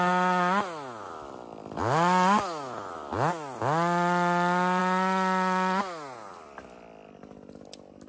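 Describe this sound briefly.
Modified Echo 2511 top-handle chainsaw, a 25 cc two-stroke, revved to full throttle again and again.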